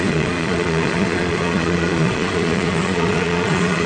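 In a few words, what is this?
freight train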